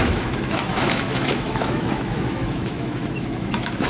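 Checkout-counter noise: a steady low hum with scattered clicks, knocks and rustles as goods and bags are handled.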